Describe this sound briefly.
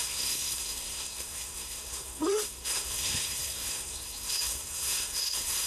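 Countryside ambience with small birds chirping now and then over a faint high insect hiss.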